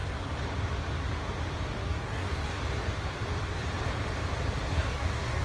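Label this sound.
ocean surf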